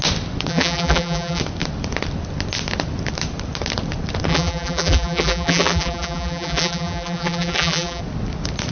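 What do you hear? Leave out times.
Log campfire crackling and popping, with irregular sharp snaps, a few of them loud, over a soft hiss of burning.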